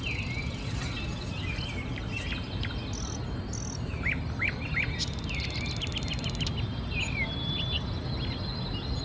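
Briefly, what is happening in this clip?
A busy chorus of small songbirds chirping and trilling over a steady high-pitched insect buzz.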